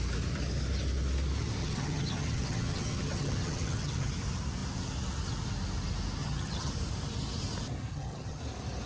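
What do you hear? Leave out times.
Outdoor street ambience: steady road traffic going past with a low rumble.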